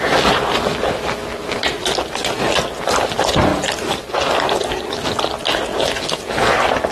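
Hands kneading a shaggy flour-and-water pizza dough in a plastic bowl: faint, irregular squishing and crackling as the dough is pressed and folded, with a single sharper knock about three and a half seconds in.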